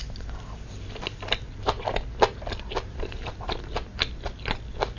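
Close-miked chewing of a bite of Korean pan-fried pancake (jeon) topped with stir-fried kimchi, with many short, sharp mouth clicks at an irregular pace, several a second.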